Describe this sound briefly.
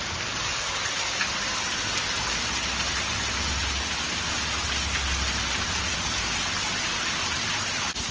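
Torrential rain pounding down.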